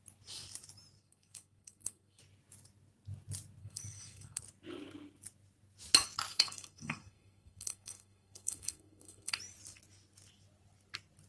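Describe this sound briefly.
Metal spoon scraping and tapping against capsicum cups and a plate while spiced potato stuffing is pressed into halved green peppers: scattered light clicks and scrapes.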